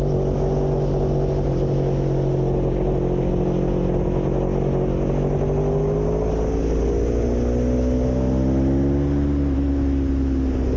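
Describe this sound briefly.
Aprilia Tuono motorcycle engine running hard at speed, heard from an onboard camera with heavy wind rumble.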